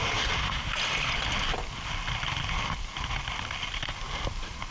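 Wind and water noise on a small outrigger fishing boat, with a few short knocks and clicks scattered through it.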